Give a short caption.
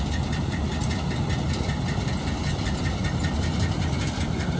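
New Holland combine harvester's diesel engine running steadily as the machine drives, with a fast, even ticking over the engine.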